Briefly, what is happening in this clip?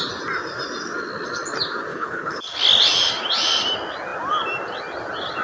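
Birds chirping over a steady background hiss.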